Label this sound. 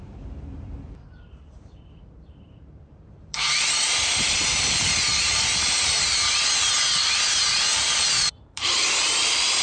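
reciprocating saw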